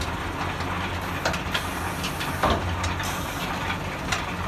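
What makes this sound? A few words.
packing machine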